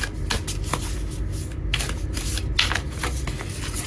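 A deck of oracle cards being shuffled by hand: cards sliding against each other with short swishes and scattered sharp clicks, and one louder snap a little before three seconds in.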